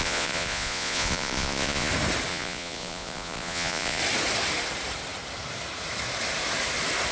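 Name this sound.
sea waves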